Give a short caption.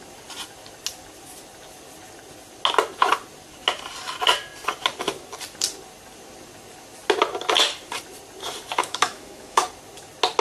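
Batteries clicking and rattling into the plastic battery compartment of a cheap LCD alarm clock.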